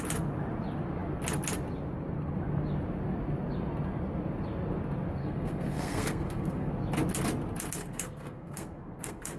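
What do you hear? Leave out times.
Smith-Corona Electra 110 electric typewriter typing: its motor hums steadily underneath, and the keys strike in quick bursts of sharp clacks, with short pauses between bursts.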